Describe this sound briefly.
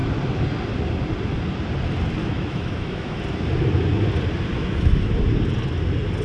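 Wind rumbling steadily on the camera microphone.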